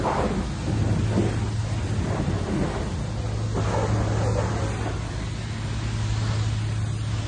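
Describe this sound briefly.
Coin-operated car-wash pressure washer spraying water onto a van's bodywork: a steady hiss of spray whose loudness shifts as the jet moves over the panels, over a low hum that cuts out and comes back several times.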